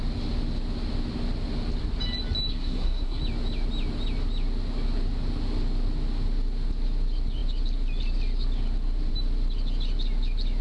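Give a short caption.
A ferry's engine running with a steady low drone as the boat cruises.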